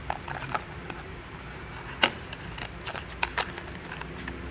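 Hands handling unboxing packaging: scattered small clicks, taps and rustles of a cardboard box and the wrapped items inside it, with one sharp click a little over two seconds in.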